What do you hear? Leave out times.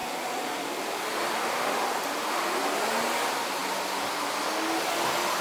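Steady outdoor rushing noise of wind and water at the water's edge.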